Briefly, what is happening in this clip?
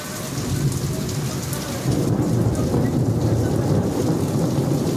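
Heavy rain falling, with a long, low rumble of thunder following a lightning flash.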